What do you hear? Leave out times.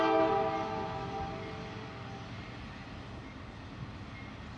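Norfolk Southern freight locomotive's air horn sounding a chord of several notes.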